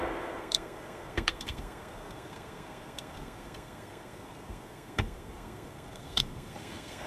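A loud rush of noise fading away over about a second, then scattered sharp clicks and knocks, a quick cluster about a second in and single ones later: handling noise on a hand-held camera being moved and zoomed.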